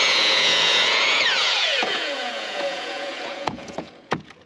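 Power saw cutting oak wood, then the motor shuts off and winds down with a falling whine, followed by a few separate knocks.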